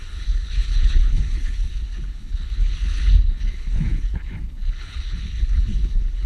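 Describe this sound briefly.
Skis carving down packed, groomed snow, a scraping hiss that swells and fades with each turn, over wind buffeting the camera microphone.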